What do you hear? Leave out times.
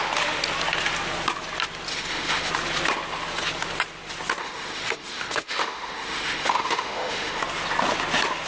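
Courtside ambience at a clay-court tennis match between points: indistinct spectator chatter with scattered, irregular sharp knocks and a steady low hum.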